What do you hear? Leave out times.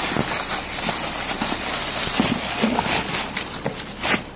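Clear plastic bag crinkling and rustling as a boxed pair of binoculars is handled inside it.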